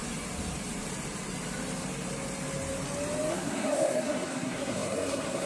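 JCB 3DX Xpert backhoe loader's diesel engine running steadily, with the hiss of water spraying down over the machine.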